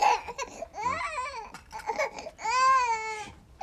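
A hungry baby crying in a string of wails that each rise and fall, the longest and loudest near the end.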